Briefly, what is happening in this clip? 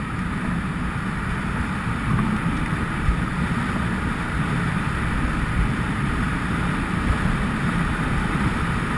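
Mountain bike riding down a rough dirt trail, heard through a GoPro Hero2: wind rushing over the microphone with tyre rumble and occasional knocks from bumps.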